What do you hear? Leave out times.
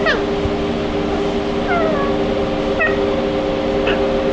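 Pet green parakeet making soft squeaky chirps while being stroked on the head and beak: about a dozen short calls, many in quick pairs and mostly falling in pitch, over a steady low hum.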